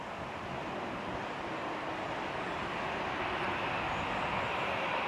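Steady rushing noise of a moving vehicle, growing slightly louder.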